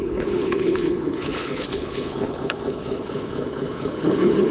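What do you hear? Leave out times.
Engine sound from an RC model's sound module, a simulated diesel run through a small speaker, running steadily with little deep bass.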